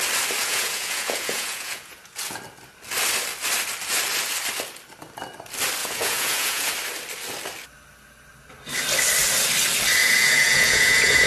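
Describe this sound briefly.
Kitchen tap water running into a glass bowl of chestnuts in a metal sink as they are rinsed and rubbed by hand: first in several short bursts.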